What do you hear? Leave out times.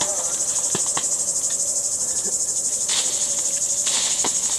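Steady, high-pitched chorus of summer insects in the orchard trees, with a few scattered sharp taps.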